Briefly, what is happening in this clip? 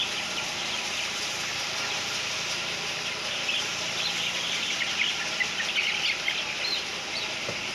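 A large flock of 12-day-old broiler chicks peeping all at once, a dense chatter of short high chirps over the steady rushing hiss of the tunnel-ventilated house's fans.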